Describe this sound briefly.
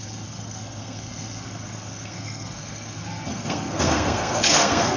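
Heavy truck's diesel engine running with a steady low drone as it moves onto a ferry's loading ramp.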